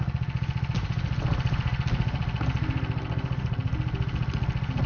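Engine of a Motor Sich walk-behind tractor running steadily at idle, with an even rapid pulsing.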